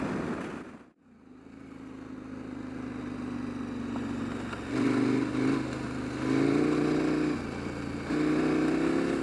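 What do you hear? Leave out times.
KTM 1290 Adventure's V-twin engine running under way, with wind and road noise.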